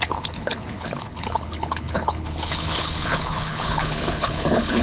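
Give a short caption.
A dog eating wet ground raw meat from a stainless steel bowl: quick, irregular smacking, chewing and licking as its tongue works the food around the bowl.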